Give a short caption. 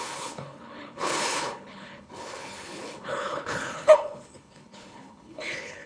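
A person blowing hard through a wet, soapy washcloth to puff up foam.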